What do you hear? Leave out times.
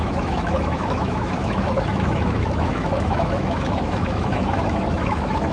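Garden fountain running: water bubbling up from a brass nozzle and splashing back into a stone basin, a steady, unbroken splashing.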